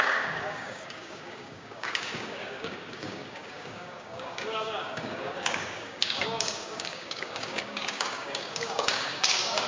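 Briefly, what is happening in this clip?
Voices of players and spectators in a floorball hall, with scattered sharp taps and knocks from plastic floorball sticks and ball on the court floor.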